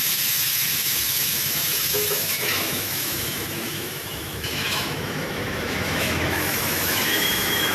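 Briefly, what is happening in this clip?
Water sizzling into steam on a hot flat dosa griddle while a stick broom scrapes across the iron surface, a steady hiss throughout.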